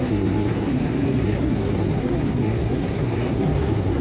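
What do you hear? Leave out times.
Fast mountain river rushing over rocks in white-water rapids, a steady, loud noise of water.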